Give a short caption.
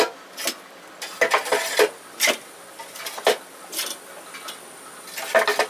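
Metal drywall hand tools clinking and knocking against each other and against a plywood toolbox and workbench as they are picked up and set down.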